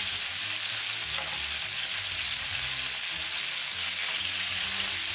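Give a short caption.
Venison steaks searing in a very hot pan with butter melting in the fat around them: a steady, even sizzle.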